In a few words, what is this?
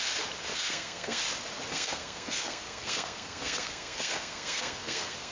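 fabric rubbing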